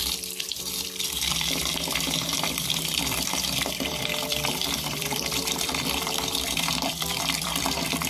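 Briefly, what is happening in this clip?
Tap water pouring steadily into a metal pot of glutinous (sticky) rice and filling it, to wash the rice.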